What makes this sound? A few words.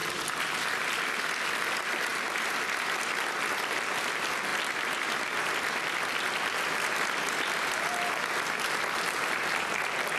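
applause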